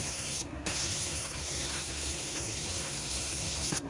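Automotive paint spray gun spraying a coat of 2K plastic primer, a steady air-and-paint hiss. The hiss breaks off briefly under a second in and again near the end.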